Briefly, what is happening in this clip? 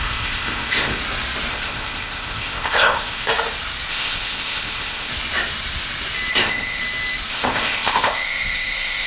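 Pork chops with peppers and onions sizzling in a cast-iron skillet, with sharp metal clinks of tongs against the pan and the ceramic plate as the chops are lifted out.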